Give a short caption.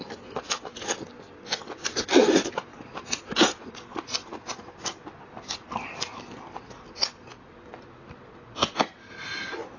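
Loud, irregular slurping and sucking as marrow is drawn out of braised lamb leg bones, with wet smacking chewing in between.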